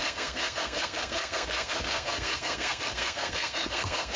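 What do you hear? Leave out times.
Wooden-frame bow saw cutting through a fallen log in quick, even back-and-forth strokes.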